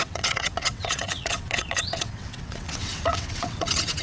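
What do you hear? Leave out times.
Hand pruning saw cutting through a wooden log in fast back-and-forth strokes, with two short breaks.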